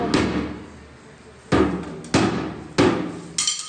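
A child hitting a small toy drum with a pair of drumsticks: about six hard, ringing strikes at uneven intervals. A bright metallic jangle follows the last strike near the end.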